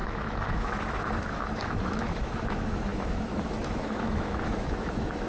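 Calibre Triple B mountain bike riding over a dry dirt-and-gravel trail: steady tyre and wind noise on the camera microphone, with scattered small ticks and rattles from the bike and loose stones.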